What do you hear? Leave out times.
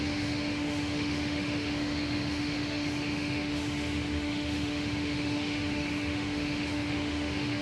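Aschersleben SZ guideway grinding machine running, its angled grinding head working a workpiece: a steady machine hum with one constant mid-low tone, under a grinding hiss that gently rises and falls.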